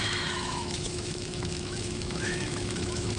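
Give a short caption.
Pork belly sizzling in a frying pan: a steady crackling hiss.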